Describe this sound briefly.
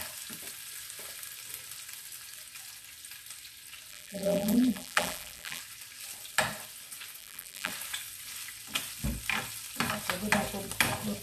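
Pork pieces sizzling in a hot frying pan over a gas flame, with the spatula scraping and clicking against the pan again and again as they are stirred.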